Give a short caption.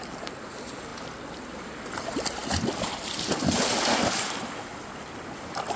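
Steady hiss of a shallow river.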